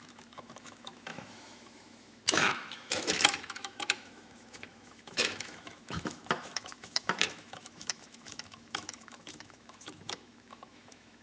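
Screwdriver working the ground terminal screw of an electrical receptacle to clamp the bare copper ground wire under its brass plate: irregular small metal clicks and scrapes, with a louder knock about two and a half seconds in.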